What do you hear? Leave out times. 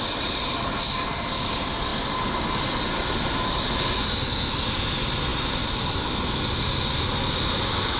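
Eurocopter EC135 P2+ helicopter's twin turboshaft engines running on the ground ahead of takeoff: a steady, loud high turbine whine over a low rumble.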